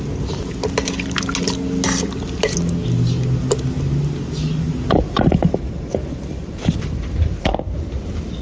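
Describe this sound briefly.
Kitchen clatter: scattered sharp clinks and knocks of utensils and ingredients against a metal pot, with some splashing of liquid.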